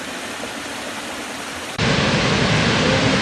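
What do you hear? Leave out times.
Rushing water from waterfalls.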